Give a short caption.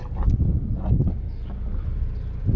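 Metal knocks and clanks as hoses and pipe couplings are handled and fitted at a tanker's pump outlet, over a steady low rumble.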